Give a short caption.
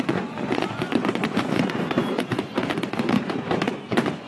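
Fireworks display.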